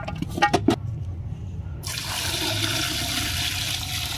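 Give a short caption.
A run of sharp knocks and clinks, some ringing briefly.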